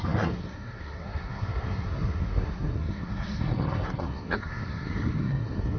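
Wind rumbling over the onboard camera's microphone as the Slingshot reverse-bungee ride's capsule is flung through the air, steady throughout, with a few faint short cries from the riders.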